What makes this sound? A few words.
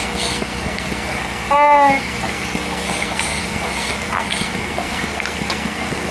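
baby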